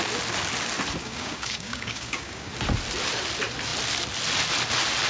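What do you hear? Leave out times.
Clear plastic garment cover rustling and crinkling as a coat on a hanger is handled.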